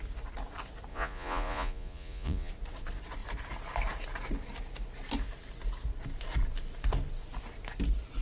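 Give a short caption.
Light handling noises: scattered small clicks and taps with brief plastic rustles as a card in a clear plastic holder is lifted out of a foam-lined cardboard box, handled and set down on a table.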